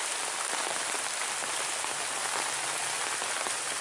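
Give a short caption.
Steady rain falling on foliage and a wet paved path, with many close individual drips standing out over the even hiss of the downpour.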